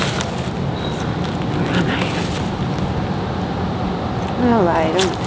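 Handbags and a plastic bag being handled, with short rustles and clicks, over a steady outdoor background rumble; a voice speaks briefly near the end.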